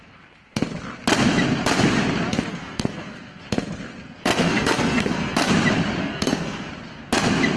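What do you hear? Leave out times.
100-shot, 1.5-inch fireworks cake (Russkiy Feyerverk P8631 'Siyanie Severa') firing its aerial shells.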